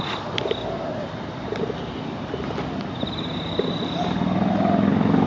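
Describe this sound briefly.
High-pitched, pulsing insect trills repeating in short bursts with pauses between.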